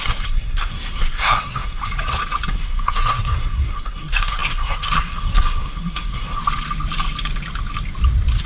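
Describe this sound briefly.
Sea water lapping and splashing irregularly against the hull of a drifting outrigger boat, with a steady high tone running under it.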